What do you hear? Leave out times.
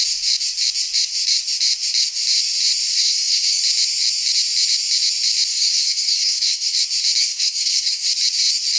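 Cicadas buzzing: a steady, high-pitched drone with a fast flutter in it, going on without a break.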